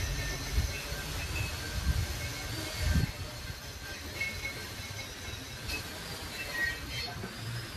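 Steady hiss of workshop background noise, with faint high whines wavering above it and a few soft knocks.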